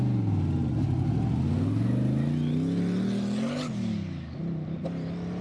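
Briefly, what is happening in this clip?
Chevy S-10's turbocharged 403-cubic-inch LS V8 at full throttle on a half-mile pass, revs climbing and dropping again and again as it shifts, with the tires spinning.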